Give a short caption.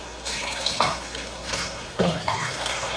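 Water running from a kitchen faucet into a stainless steel sink, splashing unevenly as a hookah's ice chamber is turned and rinsed under the stream.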